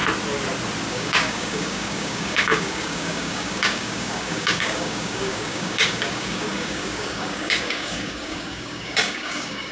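Kitchen knife cutting a roll of yeast dough into pieces, its blade knocking sharply on the tiled countertop with each cut: about eight knocks, roughly one a second.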